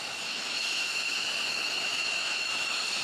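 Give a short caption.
Jet engines of F-15E Strike Eagle fighters running at idle on the flight line: a steady rushing noise with a high, steady whine.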